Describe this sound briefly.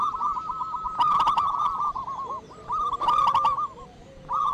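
Zebra dove cooing.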